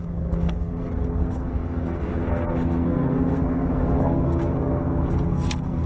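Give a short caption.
A vehicle engine running steadily at an even pitch, a constant low hum, with a few faint clicks.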